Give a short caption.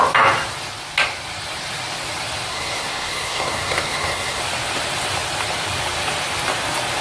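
Besan batter dripping through a perforated steel ladle into hot oil and frying as boondi.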